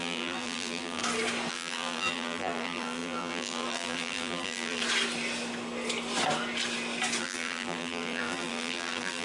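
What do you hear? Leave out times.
A utensil stirring peach cobbler filling (peaches with brown sugar and spices) in a mixing bowl.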